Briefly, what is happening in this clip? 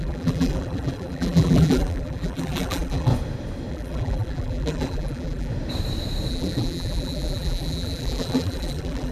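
Running noise heard inside a KiHa 40 diesel railcar.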